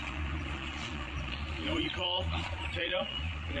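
Short, unclear voice sounds about two and three seconds in, over a steady low rumble.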